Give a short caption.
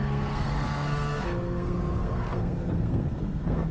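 Porsche 718 Cayman GT4 RS's 4.0-litre flat-six, heard from inside the cabin at full throttle on track.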